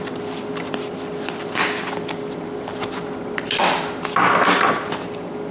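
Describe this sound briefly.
Tarot cards being dealt one at a time onto a wooden table.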